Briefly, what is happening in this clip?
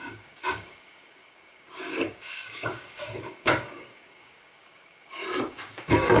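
Wood being handled and slid across a mitre saw's table and fence: irregular rubbing, scraping and knocks.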